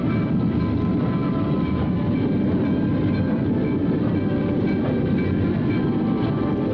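Steam-hauled passenger train rolling past on yard tracks: a steady rumble of the cars on the rails.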